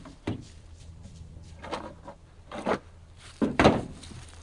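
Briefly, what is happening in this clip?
Knocks and clunks of a chainsaw being handled and set down on a pickup truck's tailgate.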